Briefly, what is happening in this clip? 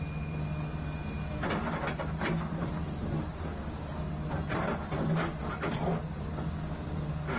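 Komatsu PC300 hydraulic excavator's diesel engine running steadily under load.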